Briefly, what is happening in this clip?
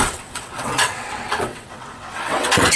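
Metal hand tools clinking and knocking as they are handled at the top of a stepladder: scattered sharp knocks.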